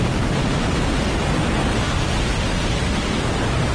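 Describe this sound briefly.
Steady rushing noise of a waterfall's water pouring over rock, its tone shifting abruptly a few times.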